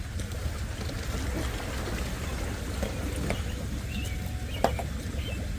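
Tracker boat being backed down a launch ramp on its trailer and floating off into the water: a steady low rumble with water washing around the hull and trailer. A single knock sounds about four and a half seconds in, and a few bird chirps come through.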